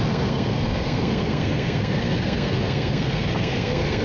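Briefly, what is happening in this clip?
A mountain stream splashing over rocks.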